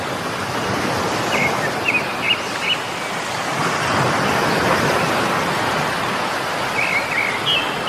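Outdoor ambience: a steady rushing noise that swells a little midway, with a few short bird chirps about one and a half seconds in and again near the end.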